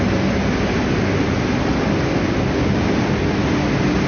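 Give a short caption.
Grain cleaning machine running: a steady rushing noise with a low hum.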